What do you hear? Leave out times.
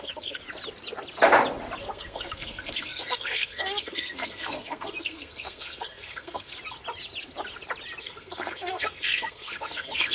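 A flock of hens and young chickens clucking continuously while they feed on scattered grain.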